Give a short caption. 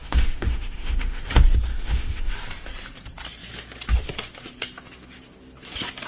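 Handling sounds from a drawer in a cardboard collector's box and a book-style disc case being lifted out of it.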